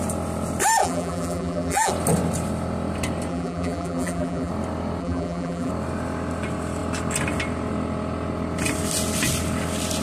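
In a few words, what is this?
air ratchet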